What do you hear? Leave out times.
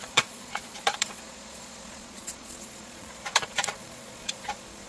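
Socket ratchet wrench clicking in short, irregular runs of sharp metallic clicks as the powerhead mounting bolts are tightened down. A faint steady hum runs underneath.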